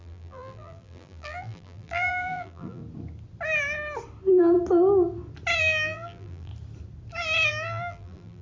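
A domestic cat meowing over and over: a few faint short mews at first, then about six louder drawn-out meows, each about half a second long.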